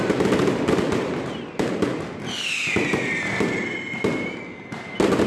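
Strings of firecrackers going off in a dense, continuous crackle, easing for moments and then bursting loud again about five seconds in. Over the middle a single whistle falls in pitch for about two and a half seconds.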